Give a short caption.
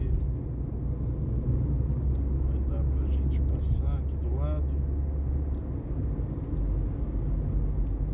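Steady low rumble of a car's engine and tyres heard from inside the cabin while driving at road speed.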